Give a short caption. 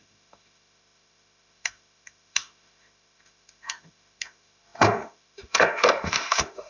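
Handling noise from wiring work on a plastic switch board.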